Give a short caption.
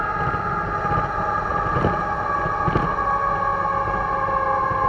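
Emergency siren in a slow wail.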